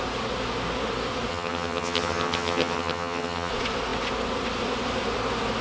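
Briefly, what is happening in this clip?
Many honey bees buzzing steadily around a colony opened up in a wall void.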